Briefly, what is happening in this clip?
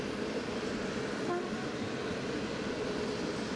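Passenger train hauled by an HXD3C electric locomotive passing close by, with a steady rumble and clatter of coach wheels on the rails. A one-note train horn sounds several times over it.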